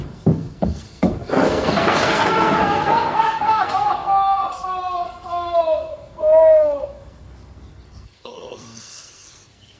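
A few sharp knocks, then a big bird puppet character's long wordless wail that slides down in pitch and breaks into short pulses before it stops.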